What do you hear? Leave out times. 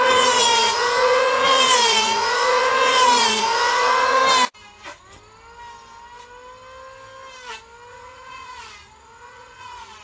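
Electric power tool working wood.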